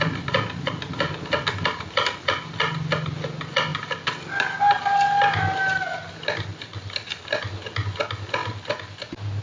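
A wire whisk stirs thin batter in a bowl, its wires ticking faintly against the bowl about three or four times a second. About halfway through, a rooster crows once faintly in the background, a long call that falls away at the end.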